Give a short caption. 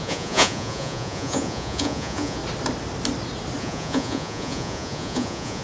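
Scattered light clicks and ticks from turning the angle-adjustment knob and handling the metal sharpening jig as the blade angle is set.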